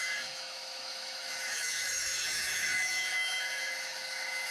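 A homemade copy-carving machine cuts a wooden propeller blank: its saw blade, stepped up to about 5,000 rpm by a 1.1 kW three-phase electric motor, rasps through the wood with a steady, high-pitched noise. The noise eases briefly about a second in.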